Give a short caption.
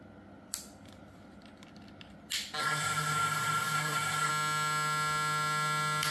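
TPOB Yeti hair clipper fitted with an XO blade: two sharp clicks.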